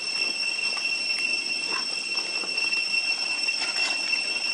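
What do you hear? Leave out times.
Steady high-pitched drone of insects, a continuous ringing of several held tones, with a few faint clicks scattered through it.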